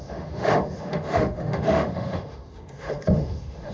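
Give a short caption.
Plastic hose-end sprayer being handled and screwed together.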